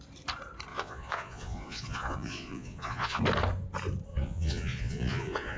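Thin Bible pages being turned, with soft paper rustles and small irregular clicks.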